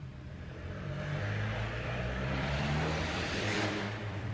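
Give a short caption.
Car engine driving up through a concrete parking garage.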